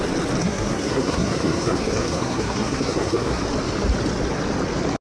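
Shallow river water rushing and splashing over rocks close to the microphone, a loud, steady noise that cuts off abruptly near the end.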